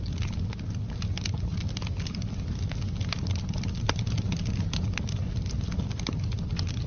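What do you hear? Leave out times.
Wood fire crackling, with frequent irregular sharp pops and snaps over a steady low rumble.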